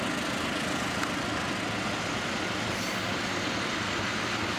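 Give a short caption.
Three GE CC206 (CM20EMP) diesel-electric locomotives in triple traction passing at close range with their engines running loud and steady. The engine sound gives way to the rolling noise of the passenger coaches' wheels on the rails as the train goes by.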